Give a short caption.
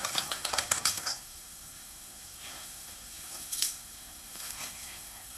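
Mamod TE1A toy steam traction engine running: a short hiss.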